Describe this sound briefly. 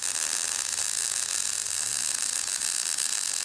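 Electric arc welding on steel stake pockets.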